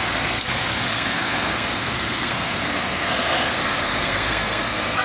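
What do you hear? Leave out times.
Road traffic at a busy junction: a semi-trailer tanker truck's diesel engine and passing cars.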